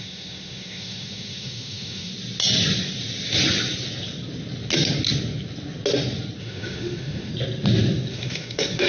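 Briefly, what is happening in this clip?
Kitchen cooking sounds.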